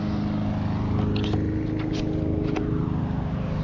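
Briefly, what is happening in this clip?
Steady drone of a motor vehicle engine running.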